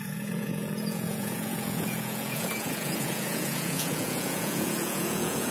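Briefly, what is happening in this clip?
Motorcycle engine running under way, mixed with road and wind noise.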